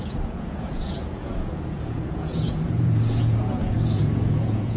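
Birds chirping: short high notes that slide downward, repeated every half second to second and a half. A low steady hum comes in about two seconds in.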